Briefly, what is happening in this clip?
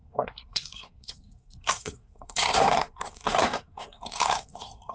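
Close-up crunching bites and chewing of battered, deep-fried whole anchovies, bones and all, heard as runs of crisp crackles.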